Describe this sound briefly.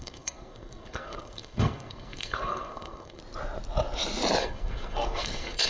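Close-miked eating of instant ramen noodles: wet chewing and small mouth clicks.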